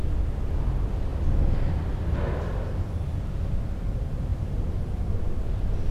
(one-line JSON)
{"title": "inner yard window, Piazza Cornelia Romana, Trieste, Italy - creaky window", "date": "2013-09-06 19:00:00", "description": "friday evening, sea gulls, flies ...", "latitude": "45.65", "longitude": "13.77", "altitude": "24", "timezone": "Europe/Rome"}